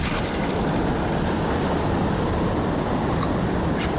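Steady low rumble of a boat under way on the open sea, with a single thump just after the start.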